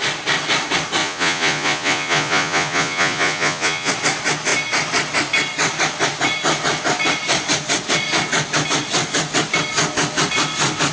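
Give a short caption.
Steam locomotive at work.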